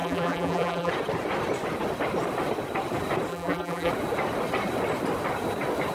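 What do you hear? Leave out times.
Southern Railway 2-8-0 consolidation #630 steam locomotive. First, heard from aboard the moving train, a loud steady rush of steam hiss and wheels on the rails.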